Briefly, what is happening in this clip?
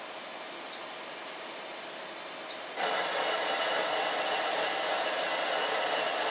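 Takisawa TMM-250 twin-spindle CNC lathe running through a function test. A steady machine hiss carries throughout. Two louder stretches of even whirring noise rise over it.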